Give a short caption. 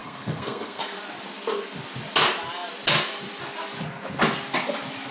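Irregular knocks and bumps, a dozen or so.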